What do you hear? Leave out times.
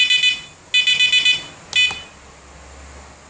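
LED cube desk clock's alarm beeping.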